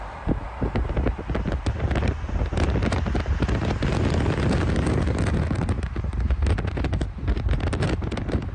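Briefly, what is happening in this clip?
Road and wind noise from a moving car, with wind buffeting the microphone in irregular gusts.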